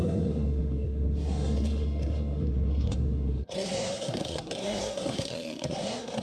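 Ford Mustang GT's 5.0 V8 through an aftermarket Borla ATAK exhaust. It first runs at a loud, steady, deep idle, which cuts off abruptly about three and a half seconds in. Then comes a run of quick throttle blips, the revs rising and falling several times a second, with sharp exhaust crackles.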